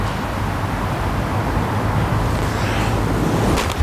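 Steady low outdoor background rumble, with a few faint ticks near the end.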